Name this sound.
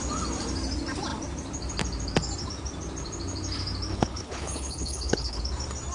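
street ambience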